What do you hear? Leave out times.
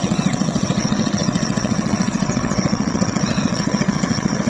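A small boat's engine running steadily with a fast, even chugging beat.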